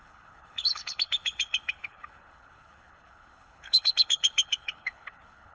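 Bald eagle calling: a short high squeal, then two runs of about a dozen rapid, high piping notes, each run about a second and a half long and falling in pitch.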